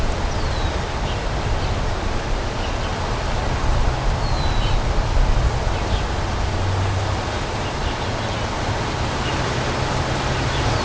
Emerald Dove Dr, Santa Clarita, CA, USA - Birds & Wind
From the backyard. A stereo mic and two mono mics mixed together.